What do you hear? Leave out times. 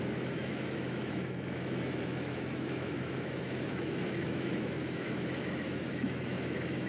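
Yanmar mini excavator's diesel engine running steadily while the machine digs soil.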